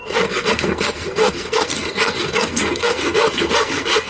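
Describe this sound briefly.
Cordless drill driving screws into the plywood front of a wooden bench, in several bursts.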